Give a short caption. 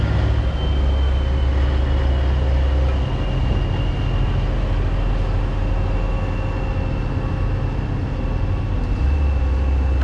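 Heavy diesel engines of a tandem-axle dump truck and an asphalt paver running steadily while the truck raises its box to tip asphalt into the paver.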